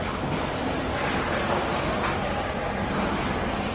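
Steady, loud rumbling background noise with a few faint scrapes or knocks in the middle.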